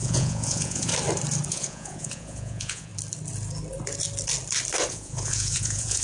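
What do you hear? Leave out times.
A small blade slitting thick packing tape on a plastic-wrapped parcel, with irregular crinkling of the plastic wrap and the tape tearing as it is peeled away.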